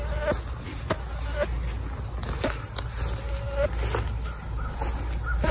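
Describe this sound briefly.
Insects chirring outdoors in one steady, high, even pitch, with a few sharp clicks and short faint calls scattered through.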